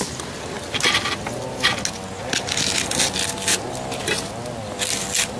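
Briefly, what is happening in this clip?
Hand food-preparation noises.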